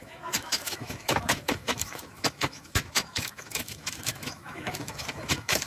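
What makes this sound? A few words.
hatchet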